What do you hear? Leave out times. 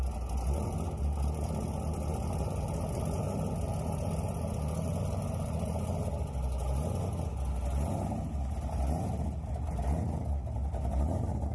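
Supercharged V8 of a tubbed pro street muscle car running at a loud, steady idle, a deep rumble with no clear revs.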